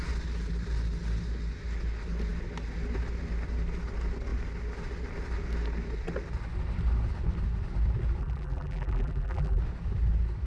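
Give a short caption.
Wind buffeting the microphone of a bike-mounted action camera while riding, a steady rumble that rises and falls, with the bicycle's tyres rolling underneath.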